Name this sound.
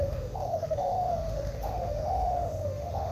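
dove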